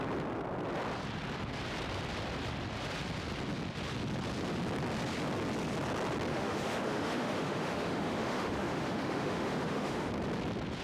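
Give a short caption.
Wind buffeting the microphone over the tyre and road noise of a car moving at freeway speed, loud and steady with a few brief dips.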